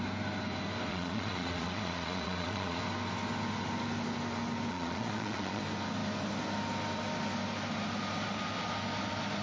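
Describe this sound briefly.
Heavy diesel engines of mining machines running steadily as they drive past.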